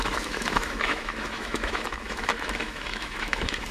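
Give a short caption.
Mountain bike riding on a loose dirt trail: steady tyre crunch and rattle, with many small clicks and knocks from the bike over the ground.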